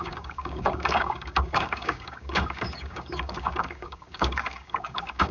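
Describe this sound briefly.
Water splashing and lapping against a sailboat's hull while under way, in irregular washes, with a steady low rumble of wind buffeting the microphone.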